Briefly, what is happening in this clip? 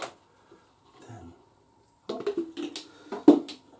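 Plastic oil measuring jug and funnel being handled and set down: a few light clicks.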